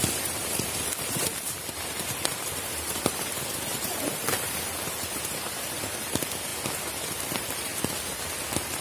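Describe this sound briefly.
Steady rain falling on the hammock's tarp overhead, heard from underneath: a constant hiss with many separate drop hits.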